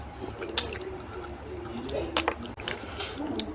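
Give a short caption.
A person chewing oily mutton curry with the mouth open, wet squishing and lip-smacking with several sharp mouth clicks.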